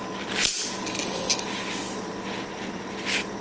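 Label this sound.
bag buckle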